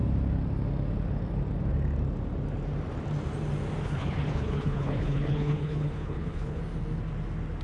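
Street traffic heard from a moving bicycle: a steady rush of road noise with a passing truck's diesel engine humming, loudest through the middle.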